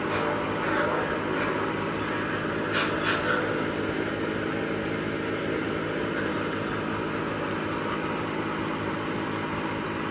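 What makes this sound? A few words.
aquarium equipment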